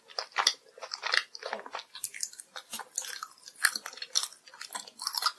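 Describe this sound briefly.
Close-miked chewing and biting of sugar-coated jelly candies: a dense, irregular run of crunches and sticky mouth clicks.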